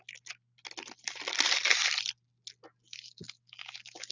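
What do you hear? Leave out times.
Foil trading-card packs and their clear plastic wrapping crinkling and tearing open in the hands, in irregular bursts with short pauses between them.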